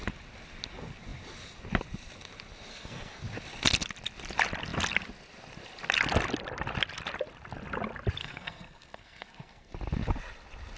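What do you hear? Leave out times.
Kiteboard skimming over choppy water.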